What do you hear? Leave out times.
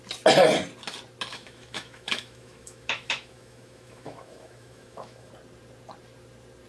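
Close-miked mouth sounds of eating: wet lip smacks and clicks as fingers are licked clean.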